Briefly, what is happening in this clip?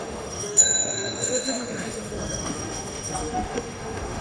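Busy street-market ambience of many background voices, with a bicycle bell ringing.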